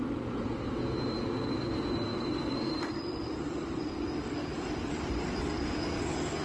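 Hino box truck's diesel engine running as the truck creeps over a rough gravel road, with a high, thin squeal from its brakes. The squeal starts about half a second in and steps up in pitch about halfway through.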